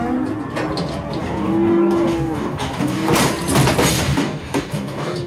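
Many cattle bawling at once, the calls overlapping, from calves separated from their mothers overnight and the cows kept off them. About halfway through, sharp metallic clanks as the steel calf cradle is worked.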